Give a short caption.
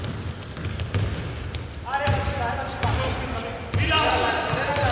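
Live basketball game sounds on a hardwood court: the ball dribbling repeatedly, short high sneaker squeaks, and players calling out to each other.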